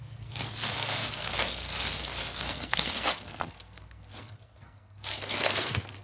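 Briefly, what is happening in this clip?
Plastic shopping bag and the plastic snack packets inside it crinkling as they are handled and rummaged through: a long stretch of rustling.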